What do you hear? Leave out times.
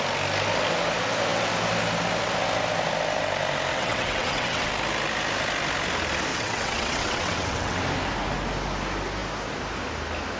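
Classic tractor engines running as tractors drive past one after another, mixed with other road traffic.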